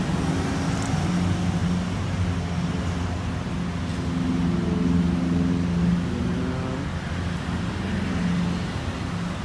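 Motor vehicle traffic: a steady low engine hum that swells a little about five seconds in.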